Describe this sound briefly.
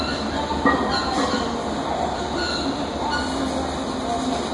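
Gym background noise.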